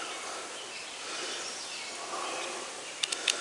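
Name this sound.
hand tool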